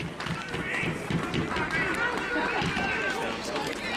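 Men's voices shouting and calling across a football pitch, several overlapping at once, with a few sharp knocks among them.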